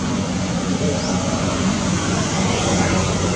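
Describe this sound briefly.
Background road traffic.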